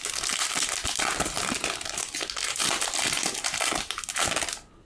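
Foil trading-card booster wrapper crinkling and tearing as it is pulled open by hand; the crackling stops about four and a half seconds in.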